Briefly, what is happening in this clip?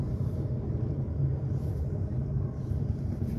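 A Toyota Corona EXiV sedan's engine and tyres running steadily, heard from inside the cabin as the car rolls slowly along.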